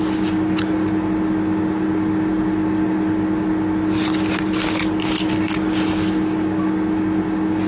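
A plastic (polymer) New Zealand $5 banknote crinkling as it is handled and turned over by hand: a couple of short crackles about half a second in, then a burst of crinkling around five to six seconds, over a steady low hum.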